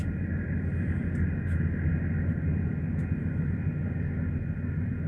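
Level crossing warning bells ringing steadily over a constant low rumble.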